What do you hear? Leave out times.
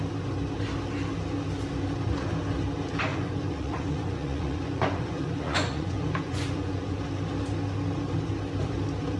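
Steady hum of a running kitchen appliance, with a few sharp pops and crackles scattered through from food cooking in a lidded frying pan.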